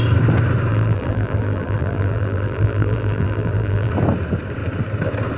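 Motorcycle engine running steadily while riding, with road and wind noise; the engine note drops slightly about a second in.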